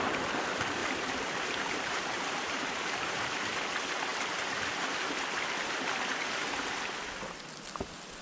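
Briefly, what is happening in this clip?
Small waterfall cascading over mossy rock into a shallow stream: a steady rush and splash of running water.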